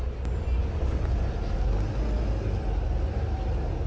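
Inside a Volvo B7RLE single-deck bus under way: the rear-mounted six-cylinder diesel and road noise make a steady low rumble.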